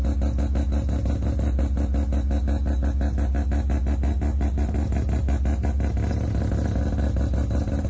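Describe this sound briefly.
Rotary engine in a swapped Toyota idling loudly and steadily, its exhaust a rapid, even pulsing.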